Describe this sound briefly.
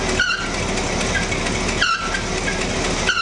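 1984 Chevrolet C30 dually's 454 big-block V8 running steadily just after start-up, turning the A/C compressor as the system is charged with R134a. A few short high chirps sound over the engine.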